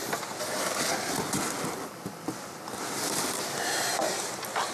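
A few short, light clicks and knocks over a low background hiss, the sharpest about three and a half seconds in: handling noise from moving among engine parts and boxes.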